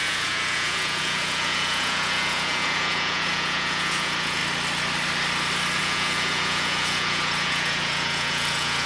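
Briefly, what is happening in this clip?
Predator 13500 generator's V-twin engine running steadily on wood gas from a gasifier, under electrical load. The low, even drone holds at the same pitch without revving up or down.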